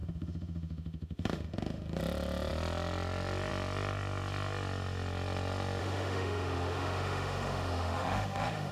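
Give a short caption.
300 cc ATV engine revving up and falling back again and again as the quad is ridden hard, with a few sharp knocks along the way.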